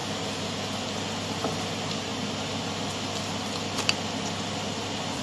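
Steady hum and rushing air of a kitchen range hood fan, with a couple of faint clicks about 1.3 and 4 seconds in.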